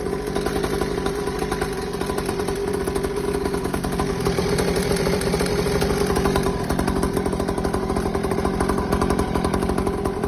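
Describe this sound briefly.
Xpro 50cc single-cylinder two-stroke mini pit bike engine idling steadily.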